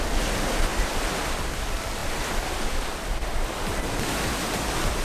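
Surf breaking on the beach, with strong wind rumbling across the microphone.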